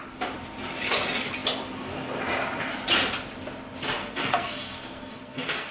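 Work clatter in a bakery: irregular knocks, clinks and scrapes of trays, boards and utensils being handled, over a steady low hum.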